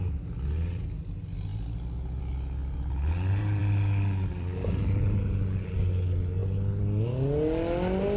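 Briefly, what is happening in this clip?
Formula off-road racing car engine running at a steady low idle with short blips of throttle.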